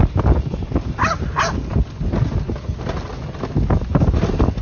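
A dog barking twice in quick succession, over a loud, uneven low rumble.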